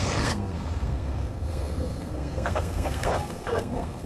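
A little egret moving and flapping about in dry leaf litter: a brief rustle at the start, then a few short scratchy sounds in the second half.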